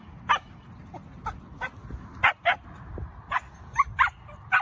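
Dogs barking and yipping: about ten short, high barks in an irregular run, as dogs meet through a fence.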